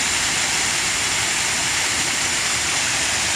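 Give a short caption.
Small waterfall pouring over a rock ledge into a pool.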